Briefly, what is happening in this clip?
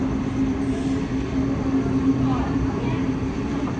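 Double-deck electric suburban train moving through the station: a steady hum over continuous wheel and track rumble.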